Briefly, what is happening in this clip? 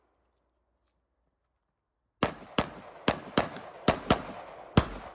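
Pistol shots fired in quick pairs during a practical-shooting course of fire.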